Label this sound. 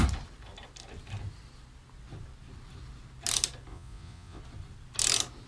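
socket ratchet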